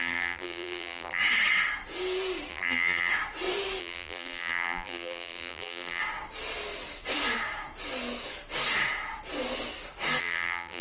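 A man doing bhastrika (bellows breath): forceful, rhythmic in-and-out breaths, mostly through the nose. The first three breaths are slower and carry a low hum; after that they come evenly, one about every three-quarters of a second.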